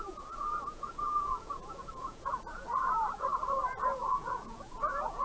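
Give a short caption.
A flock of birds calling, many short calls overlapping in a dense, continuous chorus.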